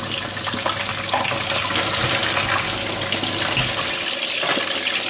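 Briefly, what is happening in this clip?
Hot oil sizzling and crackling around a whole black pomfret deep-frying in a stainless steel pan. A couple of light knocks come from the spatula and slotted spoon against the pan as the fish is turned.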